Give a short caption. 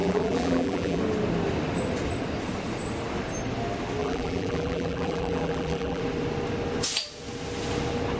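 Dennis Dragon double-decker bus's Cummins M11 diesel engine running under way, recorded close to the radiator.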